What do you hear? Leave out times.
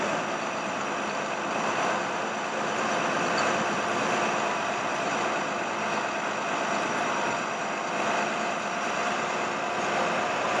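A truck engine running steadily.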